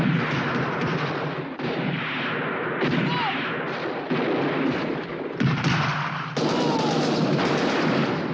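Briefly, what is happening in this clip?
Dense battle gunfire: machine guns and rifles firing in rapid, overlapping volleys.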